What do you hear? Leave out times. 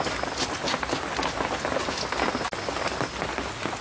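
Steady heavy rain falling.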